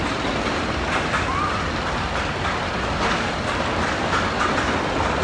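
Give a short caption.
Mine train roller coaster cars rumbling and clattering along the track in a steady run, with faint clicks over the rumble.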